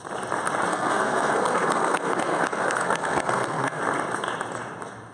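Audience applauding, building up at once and dying down near the end.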